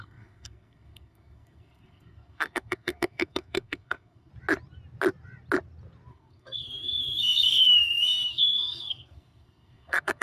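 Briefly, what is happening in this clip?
A francolin (teetar) calling.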